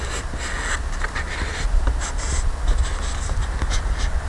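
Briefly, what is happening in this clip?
Wind buffeting a small keychain camera's microphone as a steady low rumble, with scattered scratchy rustling and short clicks throughout.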